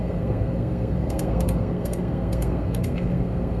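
Typing on a computer keyboard: a few scattered keystrokes in two short runs, one in the middle and one shortly after, over a low steady hum.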